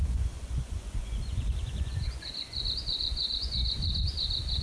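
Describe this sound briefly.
Wind buffeting the microphone in uneven low gusts.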